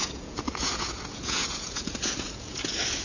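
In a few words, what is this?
footsteps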